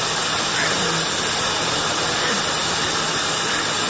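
Hot air rework gun blowing a steady hiss of hot air onto a surface-mount chip, heating it until its solder melts.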